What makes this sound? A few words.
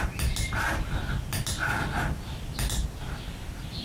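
computer mouse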